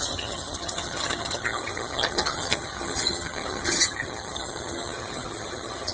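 Light scattered clicks, taps and short squeaks of a 3D-printed plastic combat robot being handled and turned by hand on a tabletop, over a faint low hum.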